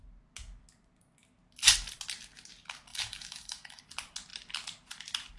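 A foil Pokémon card booster pack wrapper being torn open and crinkled by hand. It is nearly quiet at first, then there is a sharp rip about two seconds in, followed by steady crackling of the foil.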